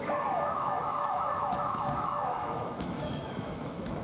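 Basketball stadium scoreboard horn sounding loudly for nearly three seconds, a repeating sweeping tone that cuts off about three seconds in.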